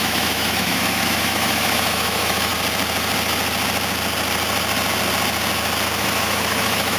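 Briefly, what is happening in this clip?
GM LS3 6.2-litre V8 running steadily at a fast idle of about 1,600 rpm through a freshly built twin-muffler exhaust, warming up just after its first start.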